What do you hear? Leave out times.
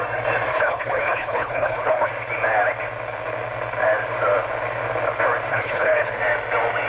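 A ham operator talking over a two-meter FM repeater, heard through a VHF radio's speaker as thin, band-limited speech over steady hiss from a weak, distant signal.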